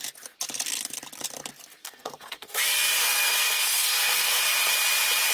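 Stiff-bristled brush scrubbing in short, uneven strokes over the plastic of a Dyson cyclone assembly. About two and a half seconds in, a vacuum cleaner switches on suddenly and runs steadily: a loud airflow hiss with a constant high whine.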